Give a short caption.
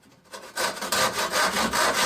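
Hand saw cutting through wood in quick back-and-forth strokes, in several runs broken by short pauses.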